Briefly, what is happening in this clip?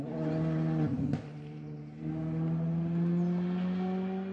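Rally cars driven hard: engines rev up and drop back through gear changes as each car goes by, several passes one after another with abrupt breaks between them.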